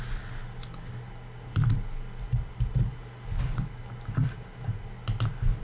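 Irregular clicks of computer keys and a mouse, about one a second, as code is copied and the view is switched from the editor to the browser.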